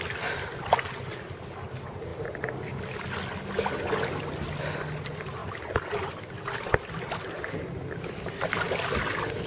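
Lake water splashing and sloshing as a swimmer is pulled through it toward a wooden dock on a throw-bag rope, with wind on the microphone and a few sharp knocks.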